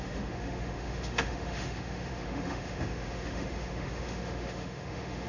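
Steady low machine hum with a few light clicks, the loudest just after the start and another under one and a half seconds in, as the filled plastic cup is lifted off the bottom-fill beer dispenser.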